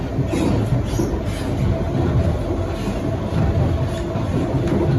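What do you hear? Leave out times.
Cabin of an SMRT C151B metro train running between stations: a steady rumble of wheels on the rails, with small rattles and knocks from the carriage.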